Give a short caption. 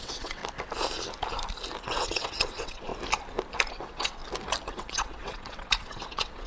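Close-miked eating of razor clams in chili sauce: wet chewing and biting with lip smacks, full of small crackling mouth clicks.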